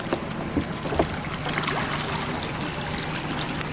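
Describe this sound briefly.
Fishing boat's engine running steadily at trolling speed, with water washing along the hull.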